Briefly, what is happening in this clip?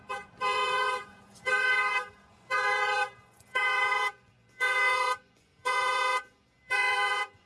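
A sharp knock on the car's door glass.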